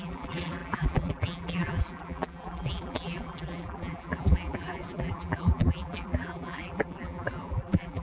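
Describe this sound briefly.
A woman whispering close into a microphone, with many small wet clicks of the lips and tongue scattered through the breathy whisper.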